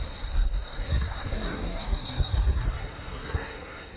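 A large airplane passing overhead: a low rumble, loudest in the middle, with a thin high whine that slowly drops in pitch and fades near the end.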